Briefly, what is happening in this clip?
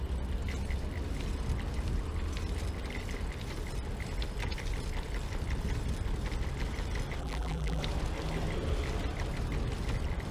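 Steady wind rumble on the microphone of a GoPro action camera on a moving bicycle, with cars and a bus passing on the road alongside.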